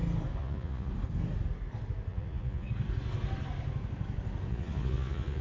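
Motor scooter and car engines running close by in slow, stop-and-go street traffic, with a steady low rumble.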